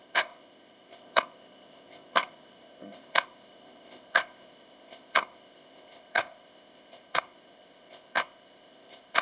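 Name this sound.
wall clock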